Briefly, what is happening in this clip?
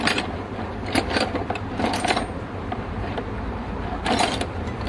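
Hand tools working metal on an outboard motor: irregular clicks, clinks and ratcheting taps, with a steady low hum underneath.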